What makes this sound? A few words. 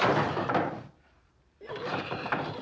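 sledgehammer blow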